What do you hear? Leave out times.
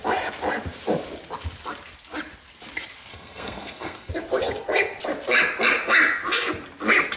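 Pigs vocalising during farrowing: a sow and her newborn piglets.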